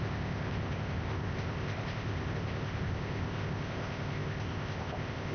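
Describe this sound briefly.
Old Frick circular sawmill running: the big head saw and its drive give a loud, steady hum with a strong low tone.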